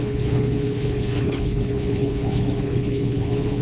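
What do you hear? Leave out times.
SMRT C751B train humming steadily at the station platform, a low even drone with a few faint short chirps over it.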